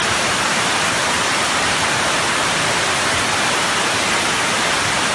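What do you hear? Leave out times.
Shallow mountain river rushing steadily over rocks and boulders in white-water rapids.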